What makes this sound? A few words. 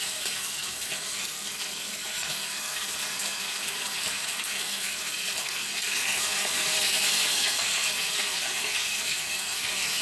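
frying food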